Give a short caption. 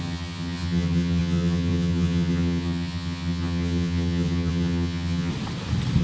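Rain falling steadily.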